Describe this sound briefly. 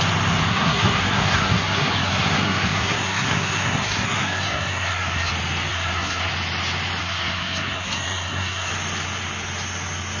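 Belarus MTZ-1221 tractor's D-260 six-cylinder diesel engine running steadily under load while pulling a four-furrow plough.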